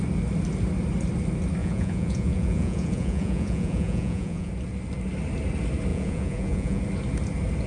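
Steady low rumbling outdoor background noise at night, with a faint steady high-pitched tone running through it.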